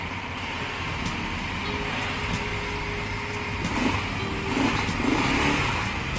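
Apollo ATV Commander 200cc engine running in neutral after starting, briefly louder three times in the second half as the throttle is blipped.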